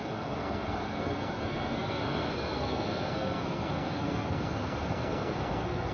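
Articulated tram rolling past on the near track, a steady rumble of wheels on rails and running gear. A brighter hiss joins about four and a half seconds in.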